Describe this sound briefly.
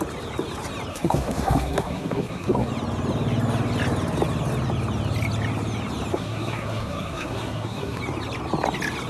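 A large flock of young white chickens clucking and cheeping continuously, with a few short sharp clicks scattered through.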